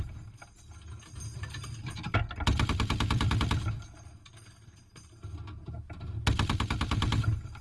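Browning M2 .50-calibre heavy machine gun firing short bursts. One burst trails off as the clip begins. A single shot at about two and a half seconds is followed almost at once by a burst of about a second, and another burst of about a second comes near the end.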